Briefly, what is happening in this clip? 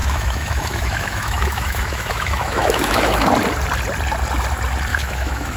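Water flowing and trickling steadily in a small rice-field stream.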